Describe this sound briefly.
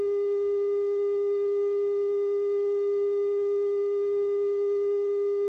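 Continuous 420 Hz television test tone, one unbroken steady pitch with faint overtones above it, sent with color bars while the station is off the air.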